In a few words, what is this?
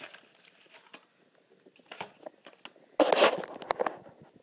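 paper rustling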